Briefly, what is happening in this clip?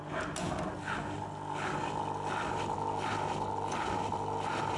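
Original 1992 Askoll magnetic drain pump of a Zanussi Super Jetsystem washing machine running: a steady hum that is slightly noisy, as is usual for a pump of that age.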